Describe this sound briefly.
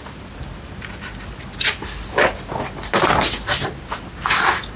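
Paper being handled, with scattered short rustles and light taps.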